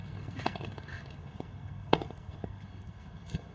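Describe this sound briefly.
Toddlers playing with a plastic tee-ball set: scattered sharp taps and knocks of plastic against plastic and concrete, with brief bits of child babble.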